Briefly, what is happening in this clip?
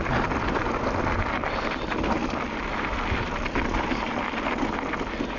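Wind buffeting the microphone outdoors: a steady rushing noise with a low rumble that rises and falls a little but never stops.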